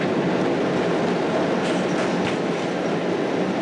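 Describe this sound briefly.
Airbus A330-200 cabin noise through landing.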